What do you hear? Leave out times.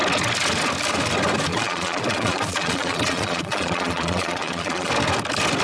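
Loud, heavily distorted audio: a harsh, dense noise with rapid crackles throughout. It is the soundtrack of a logo remix pushed through distortion effects.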